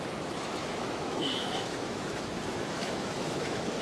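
Ocean waves washing and surging over a rock shelf, with wind on the microphone. A short high squeak comes about one and a half seconds in.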